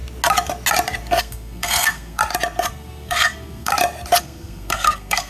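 A spoon scraping and clinking against a small metal tin and a bowl as thick canned cream (qishta) is scooped out: a string of irregular clinks and scrapes, two or three a second.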